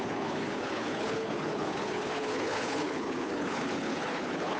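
Race truck engines running hard on a dirt oval, several engine notes wavering together over continuous loud noise, with a truck passing close.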